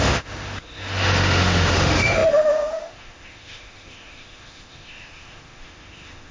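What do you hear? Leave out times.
A jeep drives in on gravel.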